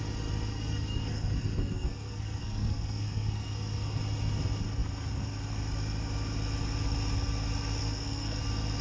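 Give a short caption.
Kubota B2601 compact tractor's three-cylinder diesel engine running steadily under load while driving its PTO snowblower, with a steady high whine over the engine.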